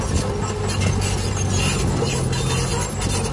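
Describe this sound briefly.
Diesel engine of a small crawler bulldozer running steadily under work.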